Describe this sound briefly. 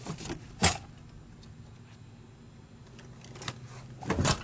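Handling noise in a car trunk.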